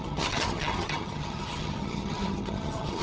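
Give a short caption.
Scattered light knocks and clicks from fried donuts and kitchen utensils being handled on plastic trays, over a faint steady kitchen hum.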